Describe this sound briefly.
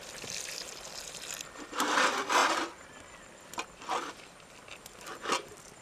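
Water gushing and splashing in several bursts.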